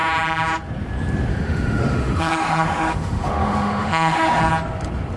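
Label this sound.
horn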